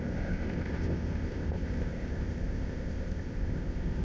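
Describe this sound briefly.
Steady low rumble of a car's engine and road noise heard from inside the cabin while moving slowly through congested traffic.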